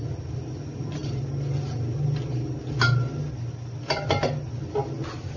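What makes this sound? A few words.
frying onions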